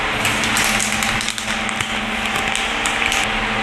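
Steady low hum of a running appliance, with several light clicks and knocks scattered through it.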